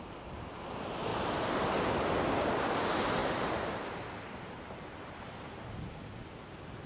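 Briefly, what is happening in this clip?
Ocean surf breaking on a beach.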